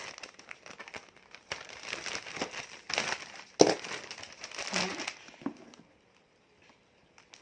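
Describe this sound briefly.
Plastic packaging crinkling and crackling as a parcel is unwrapped by hand, with irregular sharp crackles.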